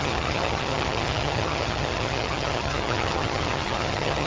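Shallow river flowing over a stony bed: a steady rushing of water, with some low rumble underneath.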